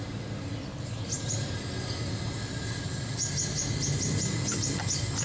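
Rapid runs of short, high-pitched chirps, about four a second, coming in about a second in and going on steadily from halfway through, over a faint low background.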